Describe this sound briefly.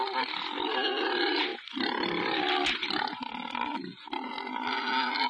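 Wild boar giving loud, harsh squealing roars in three long stretches.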